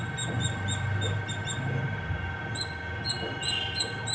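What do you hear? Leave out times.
Palm squirrel calling non-stop.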